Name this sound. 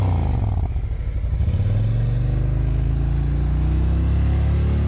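motorcycle engine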